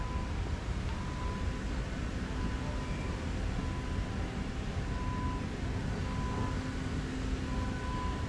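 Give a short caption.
Underground metro station platform ambience: a steady low rumble of station machinery and air.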